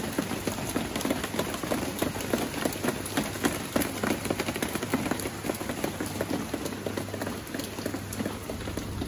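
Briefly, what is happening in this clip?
Heavy typhoon rain coming down in sheets: a dense, steady patter of drops hitting surfaces close by.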